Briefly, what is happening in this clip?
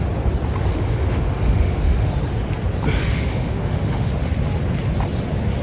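Wind buffeting the microphone.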